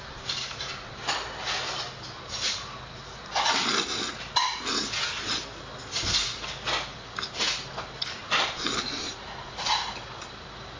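A person slurping and eating soupy noodles from a bowl with chopsticks: repeated short slurps, each a few tenths of a second long, with chewing between them.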